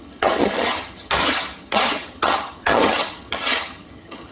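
Knife blade scraping chopped food off a plastic cutting board: about seven rasping swipes, roughly two a second.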